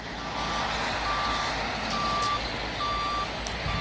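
A vehicle's reversing alarm beeping evenly, about one short high beep a second, five beeps in all, over a steady low rumble.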